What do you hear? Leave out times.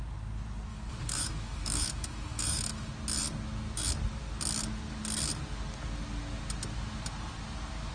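Ratcheting clicks from an Audi MMI rotary control knob turned in quick flicks, about seven short bursts of detent clicks in a row.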